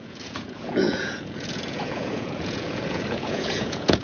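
Steady wind and water noise on a small fishing boat, with a short higher-pitched sound about a second in and one sharp knock on the deck near the end.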